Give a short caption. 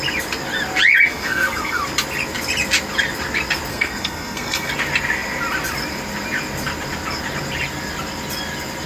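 Ino cockatiels chirping.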